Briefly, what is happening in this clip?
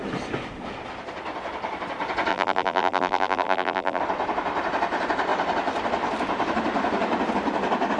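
Steam locomotive hauling a train of coaches past, growing louder, with rapid clattering of wheels over rail joints.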